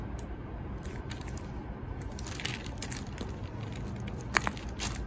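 Hands handling a leather sling bag over tissue paper: soft rustling and crinkling, with a single sharp click about four and a half seconds in.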